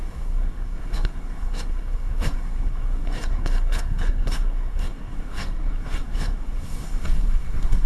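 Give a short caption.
Paintbrush dabbing and tapping acrylic paint onto a stretched canvas: a string of irregular sharp little taps.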